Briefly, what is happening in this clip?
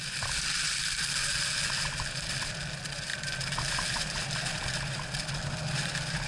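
Electric mountain bike being ridden on a trail.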